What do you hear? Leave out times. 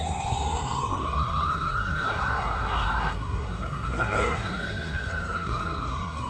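Ambulance siren wailing.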